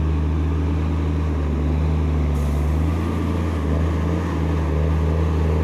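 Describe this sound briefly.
Heavy diesel engine of a loaded logging truck running steadily at an unchanging pitch as the truck crawls past up close on a dirt road.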